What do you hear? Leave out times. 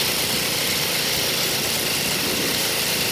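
A steady, unbroken mechanical drone, like an engine running.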